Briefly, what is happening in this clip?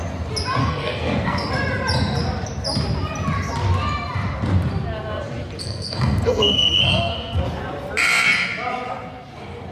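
Basketball bouncing and dribbling on a hardwood gym floor during a youth game, over spectators' and players' voices echoing in the gym.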